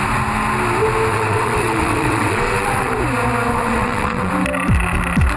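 Rally car at speed heard from onboard, steady engine and road noise with a few tones stepping up and down in pitch. Near the end a fast thumping beat of deep, falling kicks, two or three a second, comes in over it.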